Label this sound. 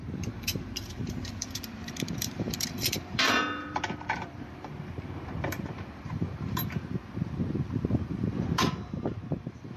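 locking pliers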